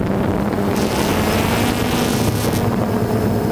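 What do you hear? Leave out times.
DJI Phantom 2 quadcopter's motors and propellers humming steadily, picked up by the camera mounted on the drone.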